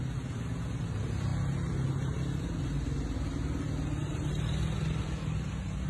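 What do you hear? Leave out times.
A motor vehicle's engine running steadily.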